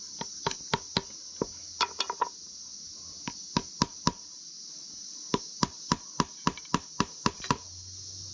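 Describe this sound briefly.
Claw hammer tapping small nails into thin wooden slats for beehive honey frames, sharp taps coming in quick runs, over a steady high drone of insects.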